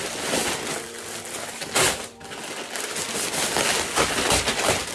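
Plastic mailer bag and plastic-wrapped clothing crinkling and rustling as items are pulled out, with sharper crackles about two seconds in and again near the end.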